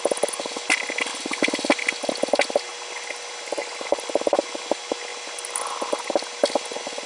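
A sponge loaded with wet acrylic paint dabbed rapidly onto paper: quick runs of soft, wet pats with short pauses between them.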